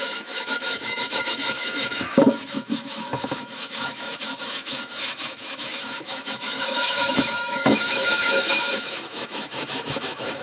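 Steel wool pad scrubbing the bottom of a cast iron skillet in rapid back-and-forth strokes, loosening crud that oven cleaner has softened while stripping the pan.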